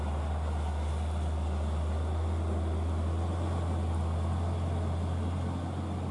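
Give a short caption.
Heavy diesel truck engine running under load as a loaded six-wheel truck pulls away round a bend.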